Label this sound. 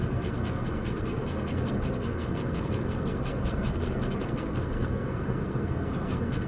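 charcoal drawing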